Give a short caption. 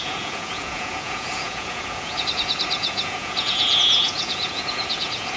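Small songbirds singing.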